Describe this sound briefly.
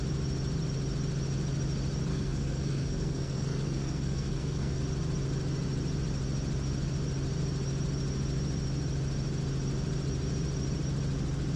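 Helicopter running steadily: a constant low drone of rotor and engine.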